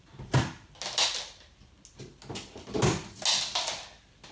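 A large cardboard box being opened by hand: a handful of short, sharp scrapes and rips of cardboard and packing material.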